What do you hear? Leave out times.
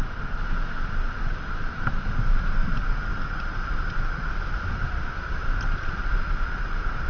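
Wind buffeting an action camera's microphone in a low, fluctuating rumble, with a steady whine running underneath and a few faint knocks.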